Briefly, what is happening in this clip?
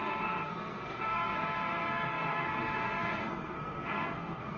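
HO scale model diesel locomotive's sound-decoder air horn sounding the grade-crossing signal: two long blasts, a short one, and a final long one. Under it runs the steady sound of the model locomotive.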